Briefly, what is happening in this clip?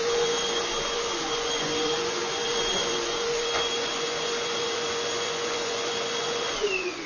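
2014 Hoover WindTunnel 2 Rewind (UH70825) upright vacuum cleaner running on a rug, with a steady motor whine.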